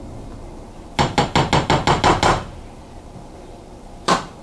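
A spatula tapped against the rim of a stainless steel skillet, about eight quick knocks in a row, knocking sauce off it; near the end one more knock as the spatula is set down on the stovetop.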